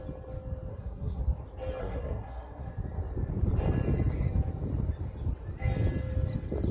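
A church bell tolling slowly, with strikes about two seconds apart, each ringing out and fading. A steady low rumble of wind on the microphone runs underneath.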